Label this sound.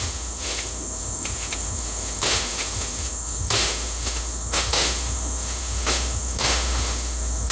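machete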